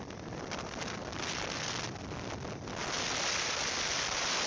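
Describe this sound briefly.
Wind buffeting the microphone on a moving Bajaj Avenger 220 motorcycle, a loud, steady rush with no clear engine note.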